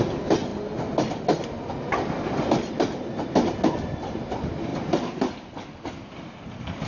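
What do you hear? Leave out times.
London Underground D78 stock train pulling out of the station.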